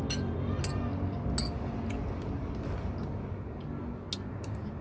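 Metal spoon clinking and scraping against a ceramic bowl while eating, several light strikes with a short ring, bunched in the first two seconds and again near the end. A steady low hum runs underneath.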